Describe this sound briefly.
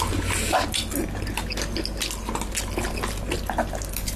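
Close-miked chewing and wet mouth sounds of two people eating Pad Thai rice noodles, with scattered small clicks and smacks, over a steady low hum.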